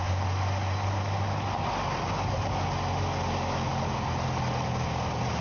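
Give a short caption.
Underbody road noise from a Nissan driving at about 40–50 km/h.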